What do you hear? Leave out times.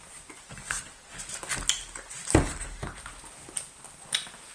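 A person chewing a mouthful of bagel, with soft scattered mouth clicks.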